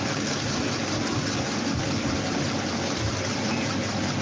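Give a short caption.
Several electric fans running together, a pedestal fan and plastic desk fans: a steady rush of moving air over the hum of their motors.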